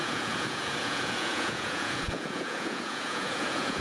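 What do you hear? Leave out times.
Electric locomotive hauling a container freight train passing close by.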